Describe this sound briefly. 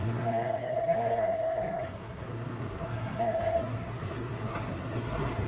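Hanshin red-body commuter train running, heard from inside the driver's cab.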